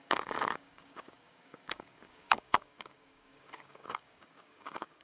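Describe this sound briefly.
Scattered sharp clicks and ticks at irregular intervals.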